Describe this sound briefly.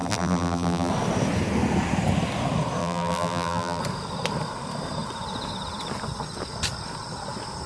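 A passing engine, heard at a distance.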